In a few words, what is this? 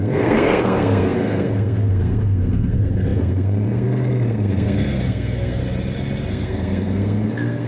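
car engine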